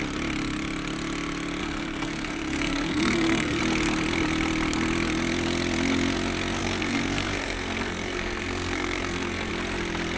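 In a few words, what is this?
motorcycle engine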